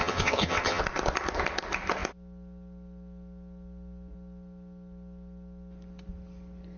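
A small group of people clapping for nearly three seconds, stopping abruptly; then only a steady faint electrical hum.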